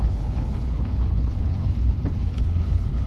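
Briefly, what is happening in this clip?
Road noise inside a car's cabin on a dirt road: a steady low rumble from the tyres and engine, with a few light knocks.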